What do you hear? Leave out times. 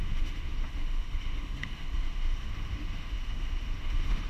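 Wind buffeting the microphone of a chest-mounted action camera on a mountain bike riding a gravel track: a loud, steady low rumble, with the faint rattle of tyres and bike over the loose gravel.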